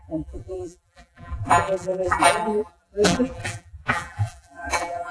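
Chef's knife knocking and scraping on a wooden cutting board as finely chopped onion is gathered up, with a glass bowl clinking against the counter. About half a dozen sharp knocks and clicks, some briefly ringing.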